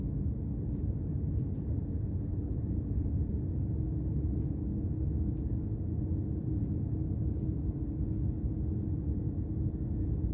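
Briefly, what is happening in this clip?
Steady running rumble of a BLS RABe 515 electric multiple unit at speed, heard from the driver's cab, with a faint steady high whine.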